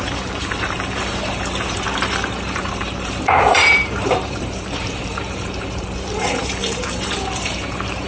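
A pan of cabbage and pork simmering on a gas stove with a steady low hiss. About three seconds in, metal kitchenware clatters twice in quick succession with a short ring, followed by a lighter knock.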